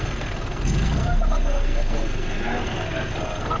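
John Deere 5105 tractor's three-cylinder diesel engine running with its wheels in deep sand, rising briefly about a second in, with crowd voices over it.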